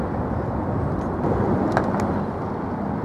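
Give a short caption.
Steady rumble of distant vehicles.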